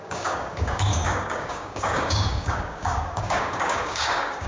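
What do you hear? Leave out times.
Table tennis balls clicking off rubber-covered bats and bouncing on the table tops in quick irregular rallies.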